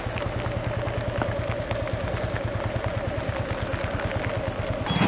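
TVS Apache motorcycle's single-cylinder engine idling steadily, with an even, rapid low pulse.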